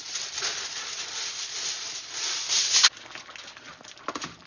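Aluminium foil being handled and spread over a skillet, crinkling and rustling for about three seconds, then stopping abruptly, followed by a few faint taps.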